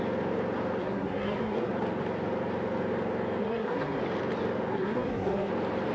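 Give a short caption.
A boat's engine running steadily, heard on board: a constant low drone with a hum of several steady tones over a wash of noise, unchanging throughout.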